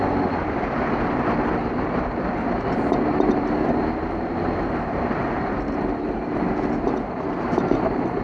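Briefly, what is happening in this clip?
Polaris RZR side-by-side's engine running under throttle from inside the open cab, its pitch rising and falling repeatedly with road noise beneath. A few sharp knocks come through over the rough trail.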